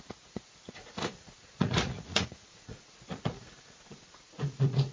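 A fluorescent fixture's diffuser cover being pushed up into the ceiling troffer frame and snapped into its clips: a run of clicks and knocks, with a few louder thumps about two seconds in.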